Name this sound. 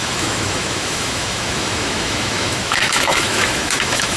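plastic bag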